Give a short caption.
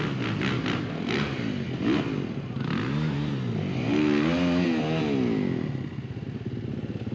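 Motocross bike's engine being ridden hard, its pitch repeatedly rising and falling with throttle and gear changes.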